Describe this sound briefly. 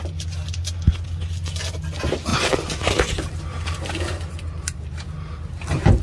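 Scattered sharp clicks and rustling from hands handling a plastic sensor wiring connector, over a steady low hum.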